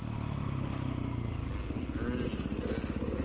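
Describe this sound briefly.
Enduro motorcycle engine being ridden hard off-road, its revs rising and falling again and again with the throttle.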